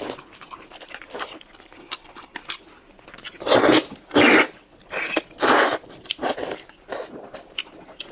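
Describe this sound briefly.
Two people slurping wide flat mianpi noodles and chewing with open mouths, with soft wet mouth clicks throughout.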